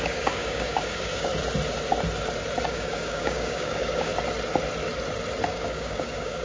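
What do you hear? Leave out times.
Food frying in hot oil in a pan, sizzling steadily, with a few light clicks.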